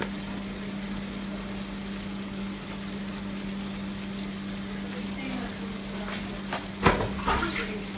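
Tomato-onion fish curry sizzling steadily in a frying pan on a gas stove as whole baila fish are laid into the sauce, over a steady low hum. A couple of short knocks sound near the end.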